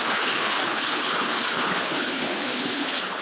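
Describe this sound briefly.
Steady hiss of water spray and steam on a smouldering house fire, holding level throughout.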